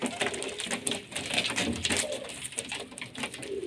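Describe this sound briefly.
Domestic fancy pigeons cooing several times, one low wavering coo after another, with scattered light clicks and scuffles from the birds moving about in a small room.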